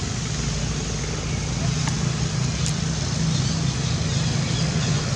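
Steady low background rumble with faint voices in it, and a couple of faint clicks about one and a half and two and a half seconds in.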